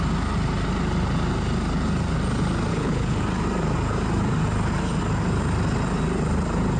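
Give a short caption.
Air ambulance helicopter running on the ground at takeoff power with its main rotor spinning: a steady rotor beat with a high-pitched whine held above it.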